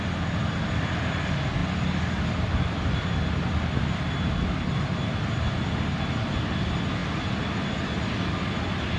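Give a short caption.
Airbus A320-251N's CFM LEAP-1A turbofans running at taxi power: a steady low rumble with a thin, constant high whine.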